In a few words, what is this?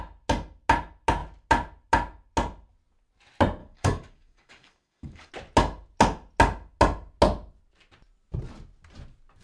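hammer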